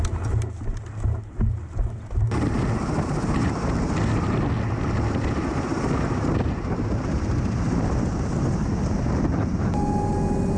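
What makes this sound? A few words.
tiltrotor aircraft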